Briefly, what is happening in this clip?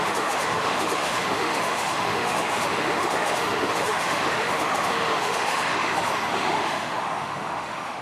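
An electric-hauled express train with ICF coaches passing at speed.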